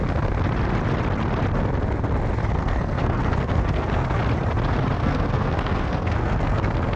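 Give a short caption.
Steady rush of wind over the microphone of a camera on a motorcycle at road speed, with the motorcycle's engine running underneath.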